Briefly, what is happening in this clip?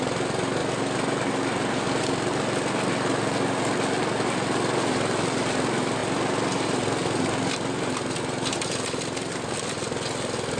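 Walk-behind rotary lawn mower's small petrol engine running steadily while cutting grass, with a few sharp clicks scattered through it.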